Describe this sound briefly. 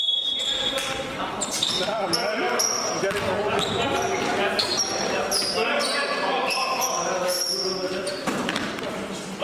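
Live game sound from a pickup-style basketball game in an echoing gym: players' and onlookers' voices calling out over a basketball bouncing on the hardwood.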